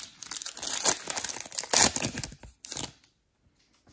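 Foil 2020 Panini Select trading-card pack being torn open and crinkled by hand, a dense run of crinkling and tearing that stops about three seconds in.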